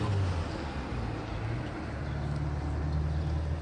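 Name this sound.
vehicle engine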